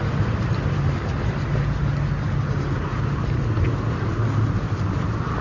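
Steady low rumble of a vehicle engine running, with an even background hiss.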